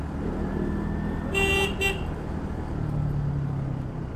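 A vehicle horn honks twice about one and a half seconds in: a longer note, then a short one. Underneath is a steady run of engine and road noise from riding through traffic.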